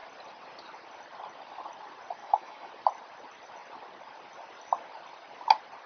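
A few faint, scattered small clicks of a precision screwdriver and fingertips working on the plastic and metal parts of a partly stripped Canon AF35M II film camera, over a light hiss; the sharpest click comes near the end.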